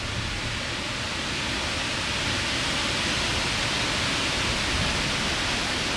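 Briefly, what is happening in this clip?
Heavy rain and wind of a severe thunderstorm: a steady hiss that grows gradually louder as the downpour intensifies.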